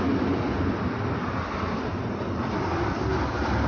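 A private bus's engine running as the bus approaches, mixed with steady road traffic noise. The sound breaks off abruptly just before the end.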